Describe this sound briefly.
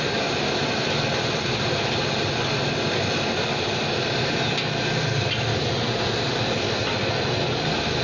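A large wok of nasi goreng being stir-fried over a burner: a steady rushing noise of flame and sizzling, with the metal spatula scraping and tossing the rice.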